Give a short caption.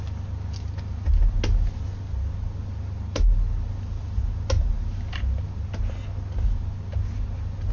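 Computer keyboard typing and mouse clicks: scattered single keystrokes and clicks.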